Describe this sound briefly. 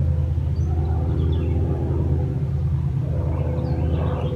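Outdoor ambience.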